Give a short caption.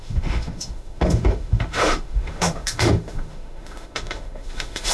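Knocks, taps and clicks from handling and opening 2016 Leaf Ultimate Draft trading-card boxes on a tabletop.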